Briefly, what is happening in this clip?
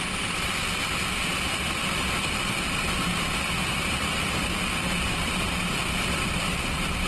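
Cessna 172's piston engine and propeller running steadily under heavy wind rush over a camera mounted outside the fuselage, through the landing and rollout.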